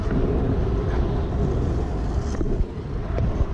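Wind rushing over a chest-mounted camera's microphone and the rumble of a pro kick scooter's wheels rolling on asphalt, with street traffic around, and a few faint clicks.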